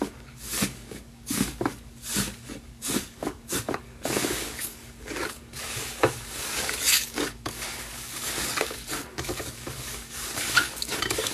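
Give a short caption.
Hands pressing and kneading soft, airy slime, giving a dense, irregular run of crackling pops and clicks.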